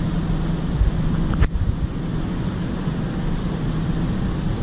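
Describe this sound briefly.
Diesel engine of a train standing at the platform, running steadily at idle as a low, even drone.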